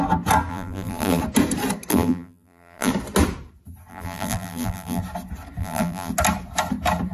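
Adjustable spanner clicking and scraping on a brass pipe nut as it is loosened, then the nut spun off by hand: a run of sharp metallic clicks and knocks with softer rubbing between them, broken by a short pause about two and a half seconds in.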